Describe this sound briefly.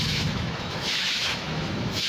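Steady rain falling on a wet concrete yard.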